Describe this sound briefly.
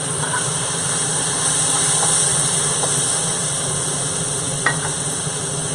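Chicken sizzling steadily as it is stir-fried in a hot wok, the cooked pieces tossed back in and stirred.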